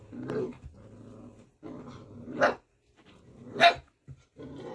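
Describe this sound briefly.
Six-week-old Pyredoodle puppies growling in a string of short, rough bursts while play fighting.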